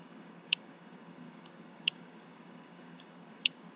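Computer mouse clicking: three sharp single clicks about a second and a half apart, with a couple of fainter clicks between, over near-silent room tone.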